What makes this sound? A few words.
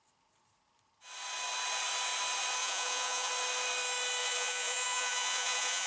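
power tool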